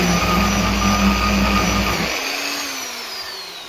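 An angle grinder with a small-diameter carving disc cuts into the inside of a linden-wood bowl. About two seconds in it is switched off, and it winds down with a falling whine that fades away.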